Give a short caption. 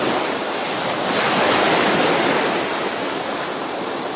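Ocean surf.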